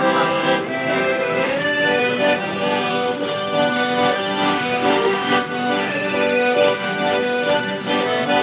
Rynek Kościuszki, Białystok, Poland - (126 BI) Accordeonist
Binaural recording of an accordionist playing.
Recorded with Soundman OKM on Sony PCM D100
województwo podlaskie, Polska